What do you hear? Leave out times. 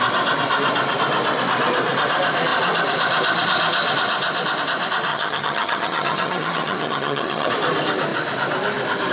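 Model freight train behind a steam locomotive running past on a model railway layout, a steady fast even rattle of its motor and wheels on the track.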